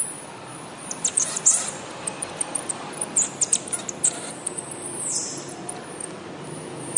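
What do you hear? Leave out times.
Pygmy marmoset giving rapid, very high-pitched chirps and squeaks as it eats, with a couple of longer falling whistles.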